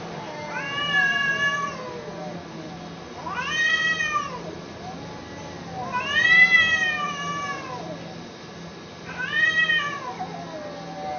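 Cats in a face-off yowling: four loud, drawn-out caterwauls that rise and fall in pitch, with lower, wavering moans between them.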